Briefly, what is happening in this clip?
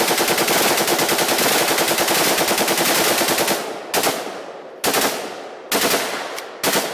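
AK-pattern rifle firing on full auto.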